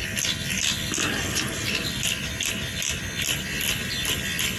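Electric microneedling pen running faintly as it is worked over facial skin, with light clicks about twice a second over a low motor hum.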